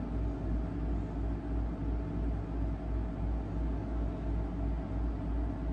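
Steady low background hum with hiss and a slow, regular throb in the deep bass, about three pulses a second, like a running room appliance or ventilation unit.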